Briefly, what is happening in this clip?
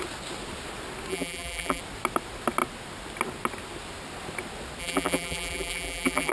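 Footsteps and gear rattling while walking over rubble-strewn concrete.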